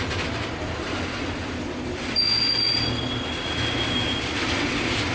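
Loaded BTPN tank wagons of a freight train rolling past with a steady rumble of wheels on rail. About halfway through, the wheels squeal briefly in two high tones, and the lower one lingers for a couple of seconds.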